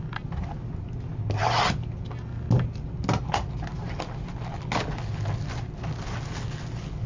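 Cardboard trading-card boxes handled and slid on a table mat. There is a short scraping rub about one and a half seconds in, then a sharp knock a second later and two lighter clicks, followed by softer rubbing.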